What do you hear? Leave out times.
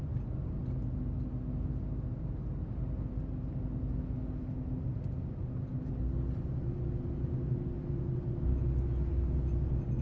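A motor vehicle running with a steady low rumble. Its engine tone steps higher and lower a few times.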